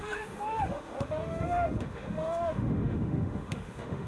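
Indistinct shouts and calls from players on a football pitch, several short raised voices in the first three seconds, over the rumble of wind on the microphone.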